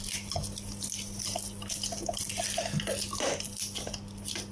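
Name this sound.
screwdriver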